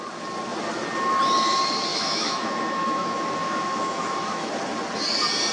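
Outdoor ambience fading in: a steady background hiss with a faint thin high tone, and a small bird chirping twice, once about a second in and again near the end.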